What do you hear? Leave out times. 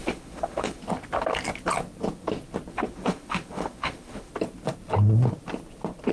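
Close-miked chewing of raw beef yukhoe, with rapid wet mouth clicks throughout.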